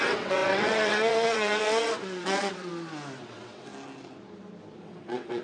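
Autocross car engine revving hard at high rpm, its note wavering up and down as it slides through the mud; after about two and a half seconds the pitch drops and fades as the car moves away, and a few short rev blips come near the end.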